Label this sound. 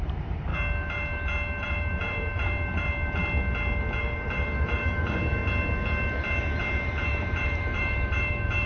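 crossing bell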